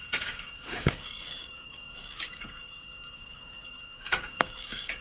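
A few scattered light taps and clicks, the sharpest about a second in and another pair near four and a half seconds, over a faint steady high-pitched whine.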